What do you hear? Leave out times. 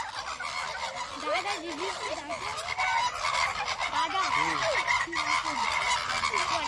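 A flock of greater flamingos honking continuously, many goose-like calls overlapping in a dense chatter, the calling that goes with their group courtship display.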